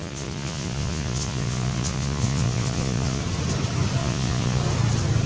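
Low, steady rumble of a motor vehicle, growing louder.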